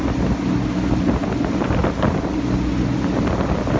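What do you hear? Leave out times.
Engine of the small passenger ferry Funauki-maru running steadily under way, with wind gusting on the microphone.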